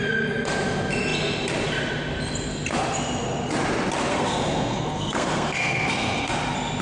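Badminton rally: racquets striking the shuttlecock in quick succession, a sharp hit about every half second to second, each with a brief ringing after it, echoing in a large hall.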